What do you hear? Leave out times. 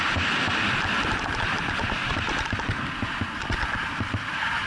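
Wind rushing over an action camera's microphone and skis scraping on packed snow during a downhill run.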